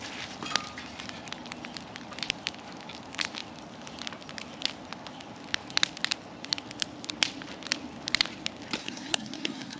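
Wood bonfire crackling and popping, with many sharp irregular snaps over a steady low hum.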